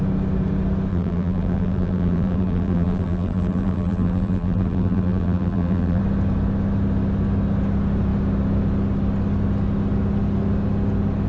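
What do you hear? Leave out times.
Road train truck's diesel engine running steadily at a constant pitch at highway cruising speed, heard from inside the cab, with tyre and road noise.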